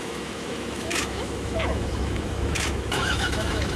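Safari game-drive vehicle's engine running, its low rumble growing louder about halfway through, with a few short sharp clicks.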